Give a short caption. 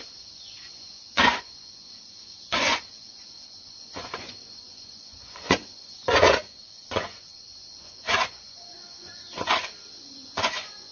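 Shovel scooping and turning a pile of sand and gravel on a concrete floor.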